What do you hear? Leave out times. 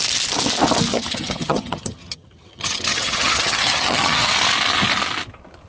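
A car tyre rolling slowly over objects and crushing them, a block of glass marbles among them, with repeated sharp cracks, snaps and crunches. The sound cuts off abruptly several times and starts again, as one short crushing clip follows another.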